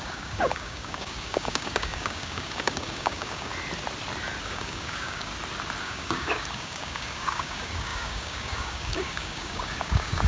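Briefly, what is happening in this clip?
Rain falling on the surface of a creek.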